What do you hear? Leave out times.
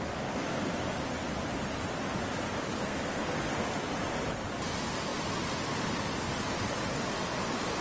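Sea surf breaking and churning against a rocky volcanic shore.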